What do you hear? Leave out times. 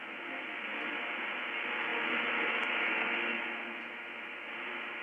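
Shortwave AM broadcast on 9580 kHz through a Lowe HF-235 communications receiver: a weak, muffled signal buried in hiss and static, with faint programme audio underneath.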